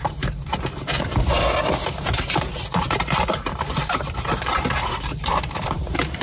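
Cardboard perfume box being opened and handled: irregular small clicks, scrapes and rustles as the flaps and insert are worked and the glass bottle is slid out.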